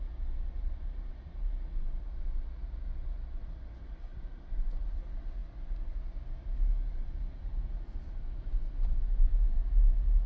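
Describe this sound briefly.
Low rumble of a Jeep driving slowly along a residential street.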